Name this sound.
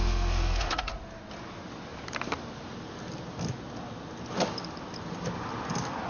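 car engine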